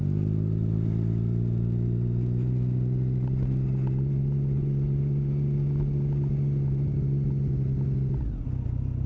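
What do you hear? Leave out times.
Motorcycle engine at low speed with a low, uneven chug.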